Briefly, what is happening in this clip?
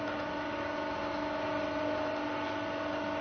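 The pan mixer of an interlock brick machine running with a steady mechanical hum and whine as the mixed fly-ash and cement material is discharged through its side door.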